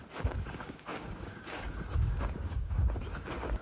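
Footsteps on a snow-covered gravel driveway, a person walking at a steady pace, about two soft steps a second, with light handling noise on the phone's microphone.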